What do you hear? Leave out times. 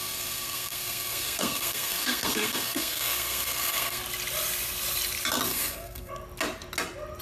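Chicken pieces, onion and ginger sizzling as they sauté in a pan, with a metal spatula clicking and scraping against the pan as they are stirred.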